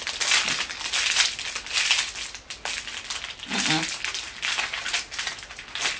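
Crinkly plastic packaging sleeve being handled and pulled off a makeup brush, in irregular rustles and crackles.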